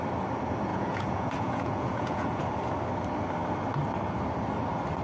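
A handful of short, light clicks and taps from equipment being handled close to the microphone, spread irregularly over a steady faint background hiss.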